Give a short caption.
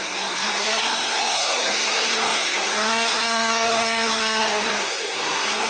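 Chainsaw carving a block of ice.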